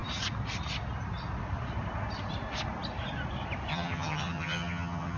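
Tennis ball bouncing again and again off the frame of a tennis racquet: quick, light taps a few times a second. Birds chirp in the background over a steady low rumble.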